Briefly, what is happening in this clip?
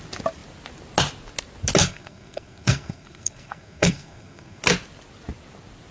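Axe chopping into a wooden pole.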